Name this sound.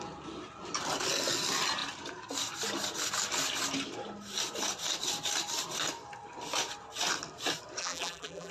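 trowel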